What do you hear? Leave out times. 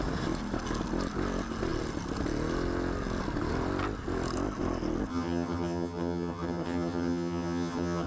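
Two-stroke trials motorcycle being ridden, its engine revving up and down.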